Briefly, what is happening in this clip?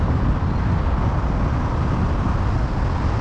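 Car driving through city traffic: a steady rumble of road, tyre and wind noise.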